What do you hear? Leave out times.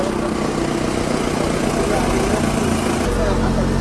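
Outdoor street ambience: indistinct voices and a road vehicle.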